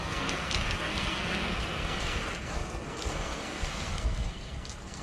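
Stihl RB400 gas pressure washer spraying water through a long extension wand onto a house's soffit: a steady hiss of spray over the low rumble of the engine, the hiss strongest in the first half.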